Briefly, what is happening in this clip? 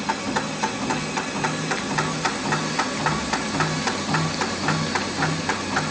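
Semi-rotary label die-cutting machine running, an even rhythmic clatter of repeated mechanical knocks over a steady machine hum.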